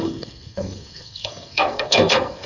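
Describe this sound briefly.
Clicking and rattling from a wooden, wire-fronted rabbit hutch's fittings being handled.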